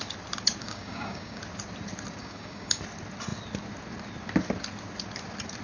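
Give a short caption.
Close-up eating sounds: irregular sharp clicks and smacks of mouths chewing and sucking meat off chicken bones.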